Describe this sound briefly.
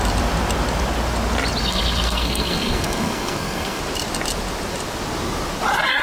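Light clicks and a short rustle of hands handling parts around the carburettor of a Yamaha Virago 535.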